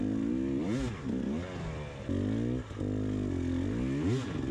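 Dirt bike engine revved in short throttle blips, the pitch rising and falling several times as the bike picks its way through ruts and over logs.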